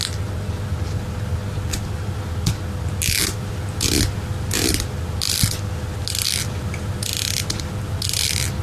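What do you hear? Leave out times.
Plastic comb teeth strummed with a finger or fingernail.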